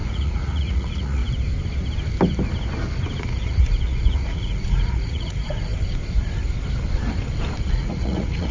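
Night insects chirping in a steady, evenly pulsing chorus, over a low rumble, with a single sharp knock about two seconds in.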